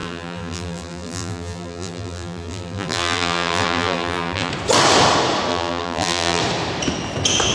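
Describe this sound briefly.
Badminton rackets striking a shuttlecock in a rally: four sharp cracks, each ringing out in the echo of a large hall, with a few fainter hits between.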